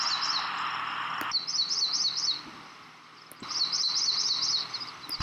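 Songbird singing about four short phrases, each a quick run of repeated high chirps. They sit over a hiss of background noise that cuts in and out with the phrases.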